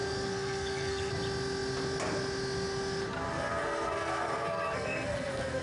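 Diesel locomotive machinery: a steady hum with a few fixed tones, then, about three seconds in, a cluster of whining tones and a pitch that falls slowly and steadily.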